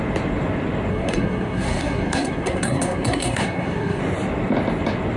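Scattered light clicks at an uneven pace over faint room tone, bunched in a quick run about two to three and a half seconds in and a few more near the end.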